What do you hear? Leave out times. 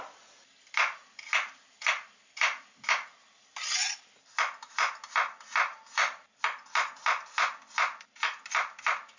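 Kitchen knife slicing garlic cloves on a wooden cutting board.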